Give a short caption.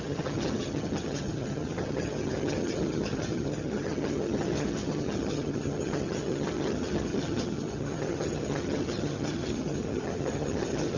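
A long train rolling past, its wheels clattering steadily over the rails with a constant rumble and many fine clicks, unbroken throughout.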